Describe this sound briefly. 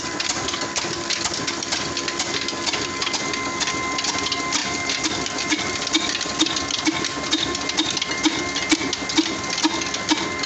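Old 26 HP desi stationary engine running under load, belt-driving a chakki flour mill.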